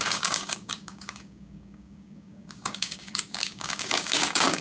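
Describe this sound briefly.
Clear plastic wrapping crinkling in irregular bursts as hands grip and pull at it to unwrap a toy foam-dart blaster.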